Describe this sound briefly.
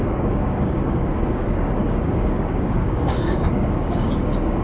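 Steady cabin noise of a Boeing 787-8 Dreamliner in flight.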